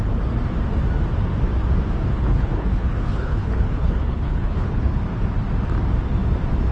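Steady road-vehicle noise: a continuous low rumble with an even hiss, without any distinct events.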